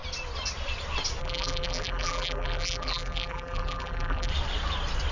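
Many birds chirping and calling over one another: a dense run of short high chirps with some lower falling calls, over a steady low rumble. It grows louder over the first couple of seconds.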